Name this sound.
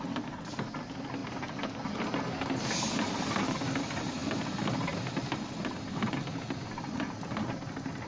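floor tester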